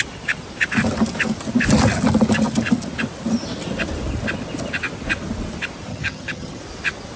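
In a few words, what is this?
nestling bird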